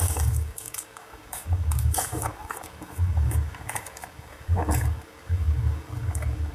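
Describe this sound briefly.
Brown packing tape being handled, torn into strips and pressed down over a paper label on a cardboard box: faint scattered crackles and clicks over soft low thumps of hands on the box.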